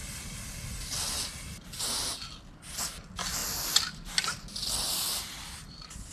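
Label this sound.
spray can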